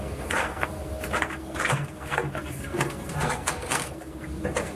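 Excavator running with a steady hum while riprap rocks knock and clatter again and again as the machine handles them.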